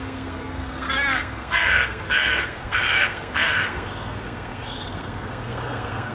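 Crow cawing five times in quick succession, harsh calls about half a second apart, followed by a fainter rising call.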